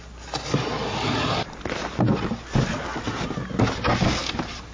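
A cardboard shipping box being opened by hand. There is about a second of steady rustling near the start, then several sharp knocks and rustles as the flaps are pulled back.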